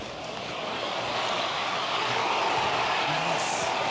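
Arena noise heard through a hockey player's wireless body mic: a steady rushing of crowd and rink sound that grows louder. A faint voice comes in near the end.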